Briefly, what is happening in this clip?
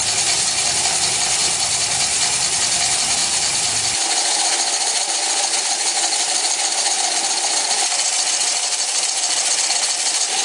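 3D-printed oscillating-cylinder air engine running steadily on compressed air: a continuous hiss of air venting from the pivoting cylinder with a fast mechanical clatter.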